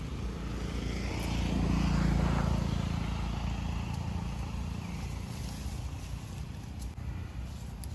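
A passing engine's low drone that swells to its loudest about two seconds in, then slowly fades away.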